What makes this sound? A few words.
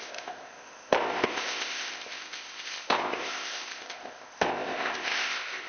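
firework cake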